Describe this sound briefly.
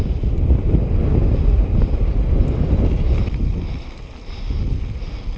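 Wind buffeting the microphone of a camera on a moving mountain bike, over the rumble of knobby tyres rolling on a gravel track.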